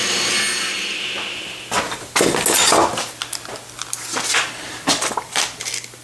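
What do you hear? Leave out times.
Table saw running with its blade whine.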